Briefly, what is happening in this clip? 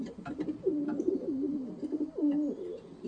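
Pigeons cooing continuously, several low coos overlapping.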